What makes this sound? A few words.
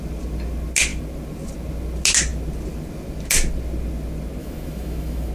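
clicks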